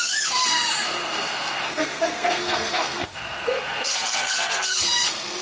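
Baby squealing happily in high, gliding squeals: a run of them at the start, softer coos and babbles in between, then another run about four seconds in.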